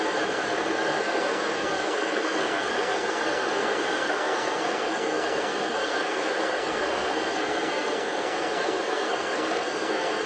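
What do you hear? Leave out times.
Two gas torches, one on a yellow MAPP-gas cylinder, burning with a steady, unbroken hiss as their flames heat a steel plane blade for hardening.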